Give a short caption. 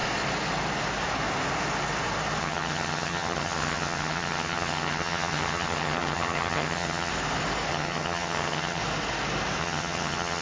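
STARS air ambulance helicopter running steadily on the ground with its rotors turning, a loud continuous turbine and rotor noise with a low steady hum underneath.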